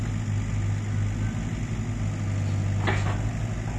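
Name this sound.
mini excavator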